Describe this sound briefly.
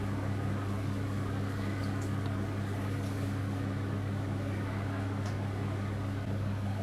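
Steady low machine hum from bakery kitchen equipment, even and unchanging.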